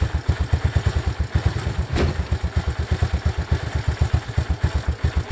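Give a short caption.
A 250 cc three-wheeler's single-cylinder engine idling with rapid, even beats.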